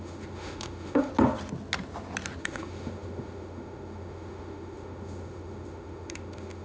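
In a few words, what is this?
hair trimmer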